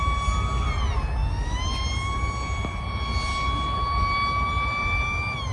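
Electric motor of a small 3D-printed RC F-22 model jet whining steadily in flight. Its pitch dips about half a second in, slowly climbs back, then falls again near the end. Wind rumbles on the microphone underneath.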